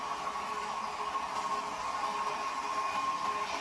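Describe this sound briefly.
Large vertical band saw running and cutting through a timber, a steady whine over the hiss of the blade in the wood.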